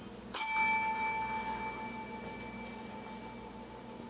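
A bell struck once about half a second in, ringing clearly with bright high overtones and fading away over about two seconds.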